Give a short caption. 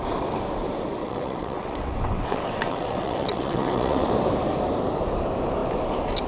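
Surf breaking and washing over a shallow rock reef: a steady rush of seawater over rock.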